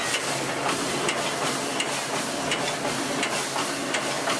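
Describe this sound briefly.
Automatic wire mesh welding machine running, its row of resistance welding heads spot-welding the cross wires.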